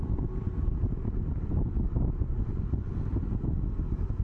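Wind rushing over a helmet-mounted microphone while riding, with the Yamaha XJ600 Diversion's air-cooled inline-four running under it as a steady low rumble.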